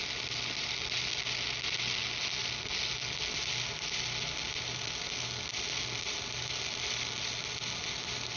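Stick-welding arc from a 309 stainless electrode laying a horizontal fillet weld that joins stainless steel to A36 carbon steel: a steady crackling hiss that runs without a break.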